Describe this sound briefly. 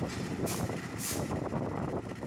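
Diesel-electric locomotive engine running steadily at low power with a deep, even hum as the locomotive creeps slowly along the track.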